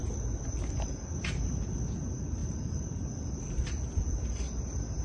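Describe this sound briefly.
Night insects chirping in a steady high-pitched chorus, with a few faint ticks of handling noise.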